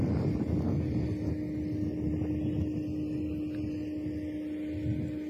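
Low, steady rumble of a moving vehicle with a constant hum, mixed with wind noise on the microphone.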